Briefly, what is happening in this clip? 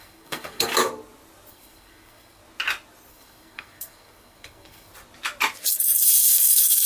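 Scattered light clicks and knocks, as of kitchen utensils and coffee equipment being handled.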